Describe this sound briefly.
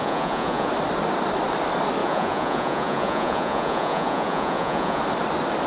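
River water rushing steadily past, an even unbroken rush of flowing current.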